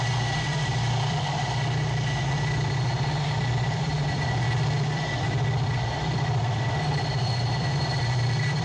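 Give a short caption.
Diesel locomotives and rolling freight cars passing, with a loud, steady low engine drone that throbs regularly.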